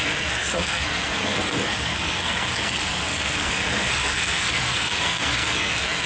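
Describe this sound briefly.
Chicken wings and potato chunks sizzling in a frying pan: a steady sizzle with a few small pops.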